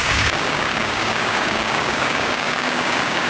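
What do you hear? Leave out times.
Steady rain pattering on the fabric of a Coleman dome tent, heard from inside as an even hiss.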